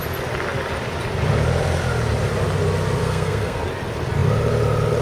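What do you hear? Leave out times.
Motor vehicle engines running in city street traffic.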